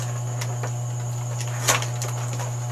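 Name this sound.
handling noise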